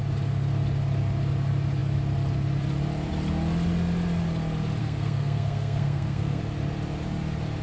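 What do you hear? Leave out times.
Polaris General side-by-side's engine running steadily under way on a dirt trail, heard from the driver's seat.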